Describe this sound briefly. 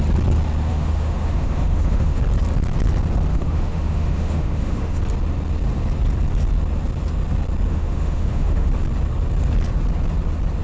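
Car driving at road speed and picking up pace, heard inside the cabin: a steady low rumble of engine and tyres.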